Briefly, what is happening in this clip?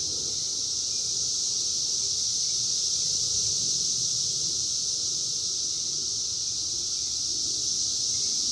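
Chorus of Brood X 17-year periodical cicadas (Magicicada).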